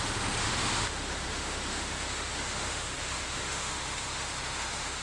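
Concrete mixer truck's diesel engine running steadily, with an even hiss over it; the sound drops a little about half a second in.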